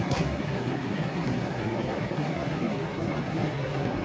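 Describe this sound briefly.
Battered bread snacks sizzling as they fry on a hot flat tawa over a gas burner, under a steady low rumble, with a few light clicks as a silicone spatula lifts pieces off the pan.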